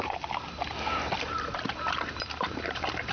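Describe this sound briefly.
A dog eating soft ripe papaya off the ground.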